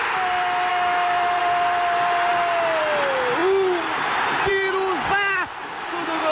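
A football commentator's long drawn-out goal cry, held for about three seconds and falling away at the end, over stadium crowd noise. He then carries on in excited commentary.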